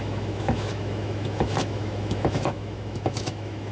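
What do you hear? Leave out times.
Cleaver chopping sweet potato on a wooden cutting board.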